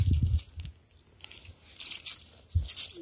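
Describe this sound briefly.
Dry leaf litter crackling and crunching as a hand rummages through it, picking seeds off the ground, with a few dull low thumps of handling.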